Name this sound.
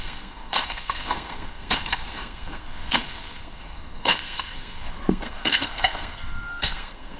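hoe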